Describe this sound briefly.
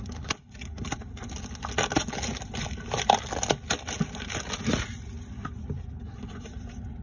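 Clear plastic shrink wrap crinkling and tearing as it is peeled off a small cardboard-and-plastic toy box, with irregular crackles and clicks of handling.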